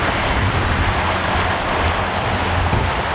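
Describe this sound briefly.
Water rushing and hissing along the hull of an RS K6 sailboat sailing fast, with bow spray, under a steady low rumble of wind buffeting the microphone.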